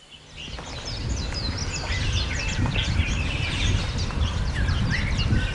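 A chorus of many small birds chirping, with quick high falling notes over one another, over a low rumble. It fades in about half a second in.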